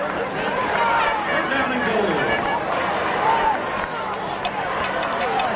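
Crowd of spectators at a high school football game, many voices talking and calling out over one another.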